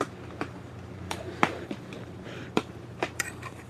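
Irregular light clicks and clinks of a metal spoon knocking against a glass mason jar as it is handled.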